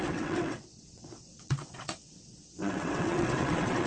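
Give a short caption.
Home sewing machine stitching a seam through layered denim.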